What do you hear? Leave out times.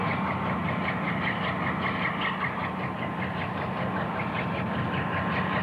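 Iron-ore train being loaded as it moves slowly through a tunnel under the stockpile, with ore pouring into the wagons. A steady engine rumble, a fast even clatter and a faint steady high whine.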